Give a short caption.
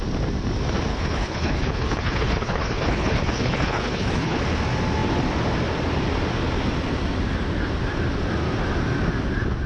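Rental kart engine running hard at racing speed, close to the onboard camera, with heavy wind buffeting on the microphone. The engine sound stays steady, with brief faint whistling tones now and then.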